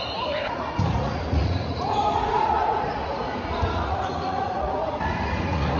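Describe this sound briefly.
Indoor futsal play on a hard court: the ball thuds off feet and the floor now and then, while players' voices call out across an echoing gym hall.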